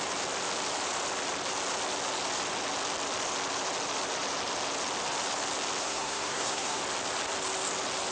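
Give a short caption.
Onboard sound of an FX-79 flying-wing model plane in cruise: a steady rush of air and propeller noise with a constant motor hum, picked up by the plane's own camera.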